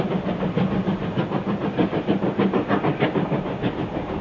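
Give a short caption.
A Q6 0-8-0 steam locomotive works a passenger train, its exhaust beating out a steady, rapid rhythm of chuffs.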